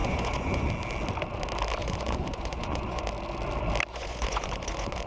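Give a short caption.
Riding noise picked up by a GoPro on a road bike: wind rumbling on the microphone over tyre and road hiss on tarmac.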